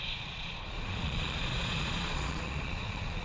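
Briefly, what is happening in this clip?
Wind rushing over the camera's microphone during paragliding flight.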